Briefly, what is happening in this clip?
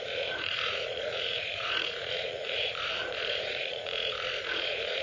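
A dense chorus of many frogs calling after rain, continuous and overlapping: a lower steady band of croaking with higher, rapidly pulsed calls over it.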